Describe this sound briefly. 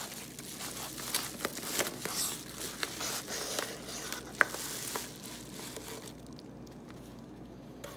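Brown paper mailer envelope being torn open and crumpled by hand.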